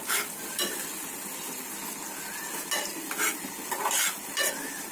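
A metal spoon stirring and scraping grated carrot halwa in an aluminium pan, with short scrapes every second or so over a steady sizzle. The carrot, milk and ghee are frying down until the milk dries.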